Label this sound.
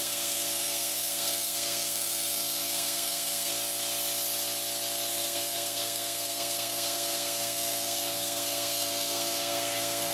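spray gun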